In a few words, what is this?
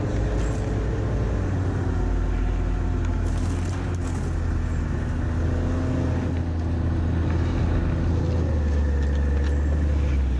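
snowmobile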